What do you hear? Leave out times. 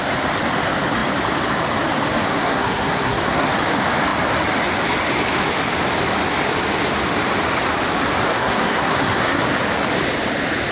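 Shallow rocky stream running over and between stones, a steady rush and babble of water.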